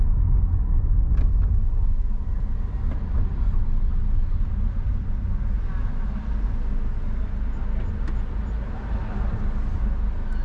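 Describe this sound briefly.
Car running at low speed, its engine and tyre rumble heard from inside the cabin.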